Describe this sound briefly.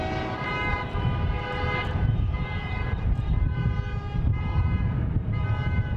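Several horns sounding long, overlapping steady tones over a constant low rumble.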